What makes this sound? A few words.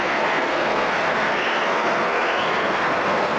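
crowd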